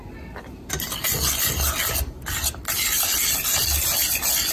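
A wire whisk scraping and stirring a thick, lumpy flour-and-stock sauce in a pan: a continuous rasping scrape that starts about half a second in, with a few brief pauses between strokes.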